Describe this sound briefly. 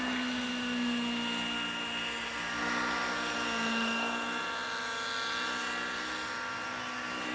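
Freya 90 radio-controlled model helicopter flying aerobatics, its .90-size glow engine and rotors running with a steady high whine whose pitch wavers up and down with the manoeuvres.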